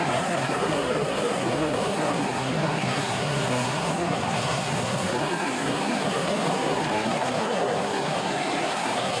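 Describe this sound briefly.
Several demolition derby cars' engines running and revving at once, pitches rising and falling, in a loud, continuous din that echoes around an indoor arena.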